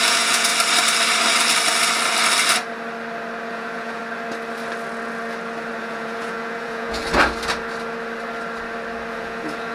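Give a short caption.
Metal repair work.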